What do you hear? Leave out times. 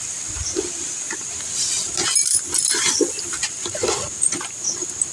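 Cow being milked by hand: faint, scattered squirts and clinks.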